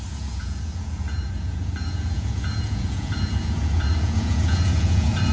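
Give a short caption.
Norfolk Southern freight train approaching, its lead GE C44-9W diesel locomotive sounding its horn in the grade-crossing pattern.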